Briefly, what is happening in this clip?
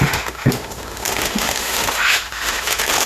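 Clear plastic bag crinkling in irregular crackles as it is handled by hand.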